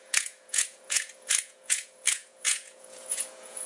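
Pepper grinder being twisted by hand, its grinding mechanism clicking in an even run of about two and a half clicks a second as pepper is ground. The clicking stops about two and a half seconds in.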